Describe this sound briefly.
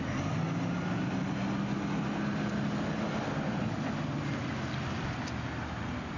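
Automated side-loader garbage truck's diesel engine running and revving up and down several times, each time slowly rising and falling in pitch.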